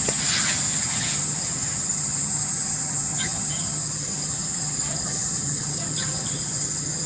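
Crickets trilling steadily over a low rumble of background noise, with a few faint short chirps.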